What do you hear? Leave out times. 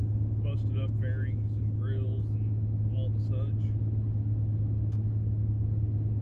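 Steady low drone of a semi truck's engine and road noise heard inside the cab while driving, with indistinct voices coming and going over it.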